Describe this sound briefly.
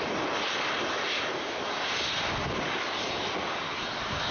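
Boeing 737-800's CFM56-7B jet engines running at taxi power, a steady loud rush, as the airliner turns onto the runway and rolls slowly along it.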